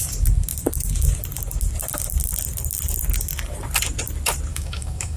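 Scattered light clicks and taps from a bamboo fishing rod and gear being handled in a wooden boat, over a low steady rumble.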